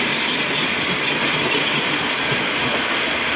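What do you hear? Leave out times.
Wacky Worm kiddie coaster cars rolling along the steel track with a steady rumble and rattle of the wheels on the rails.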